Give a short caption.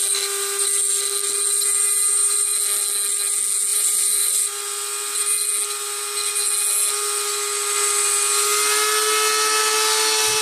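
Dremel rotary tool on a flexible-shaft attachment running at a steady high whine while its bit grinds the corners of a metal airsoft gearbox shell, with a hissing grinding noise that comes and goes as the bit touches the metal.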